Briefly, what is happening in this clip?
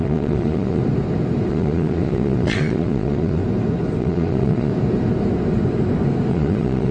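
Steady low cabin roar of a Swiss Airbus A220-100 climbing after takeoff, heard from a window seat by the wing: its Pratt & Whitney PW1500G geared turbofans and the airflow, with a faint steady hum.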